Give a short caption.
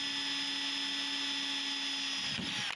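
Power drill with a small pilot bit boring holes into aluminum running-board tubing.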